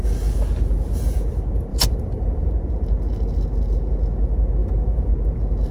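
A Clipper pipe lighter being lit: a short hiss, then one sharp click about two seconds in, followed by a faint sizzle of the tobacco as a corn cob pipe is lit, all over a steady low rumble inside a car.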